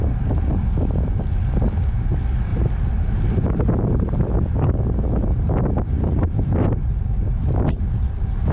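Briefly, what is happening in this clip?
Wind buffeting the microphone on a moving ICE Sprint X 26 recumbent trike, over the rolling rumble of its tyres on asphalt, with frequent small knocks from bumps in the road.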